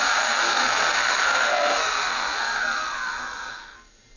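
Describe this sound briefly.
Electric power drill running as it bores a hole through the thin steel of a tin can.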